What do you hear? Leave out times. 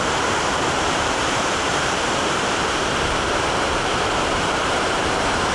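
Fast, high creek water rushing down a natural rock waterslide and falls: a steady rush of white water that doesn't let up.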